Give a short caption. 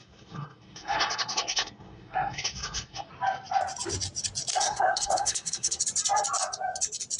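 Sandpaper rubbed in quick back-and-forth strokes on a metal gas-stove valve part.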